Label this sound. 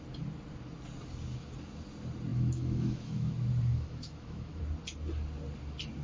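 rumble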